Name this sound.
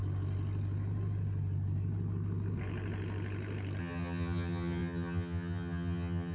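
truck engine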